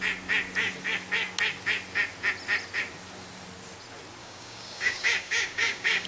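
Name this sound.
duck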